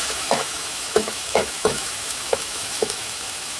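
Chopped onion and green onion sizzling in oil in a frying pan over high heat, frying down to make scallion oil. A metal spoon scrapes and clinks against the pan as they are stirred, about six times, then stops a little after three seconds in, leaving the steady sizzle.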